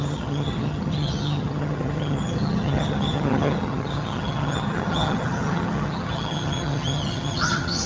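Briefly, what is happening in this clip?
Outdoor ambience of small birds chirping.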